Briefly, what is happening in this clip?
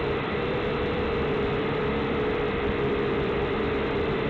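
Syma X5C quadcopter's small brushed motors and propellers whining steadily, recorded right up close by the drone's own onboard camera.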